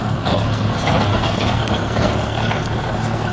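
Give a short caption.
Kubota M6040SU tractor's diesel engine running steadily as it works across a field.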